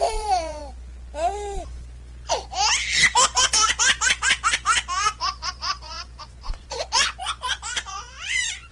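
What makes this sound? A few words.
laughter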